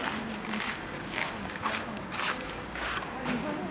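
Footsteps scuffing on cobblestones close by, a run of short irregular steps, with faint voices behind.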